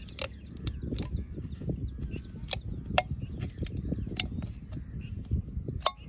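Aluminium drink can being worked open by hand, its thin top bent and torn away: a string of sharp, irregular metallic clicks and crinkles over a steady low rumble.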